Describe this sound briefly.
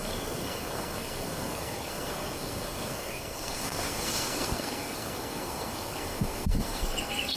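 Small birds chirping.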